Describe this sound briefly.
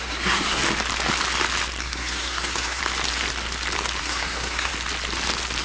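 A clear plastic bag full of small shiny pink pieces being squeezed and kneaded by fursuit paws close to the microphones.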